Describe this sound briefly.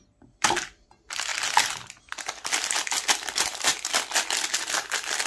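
Ice-cream bar wrapper crinkling and crumpling in the hands: a few short bursts.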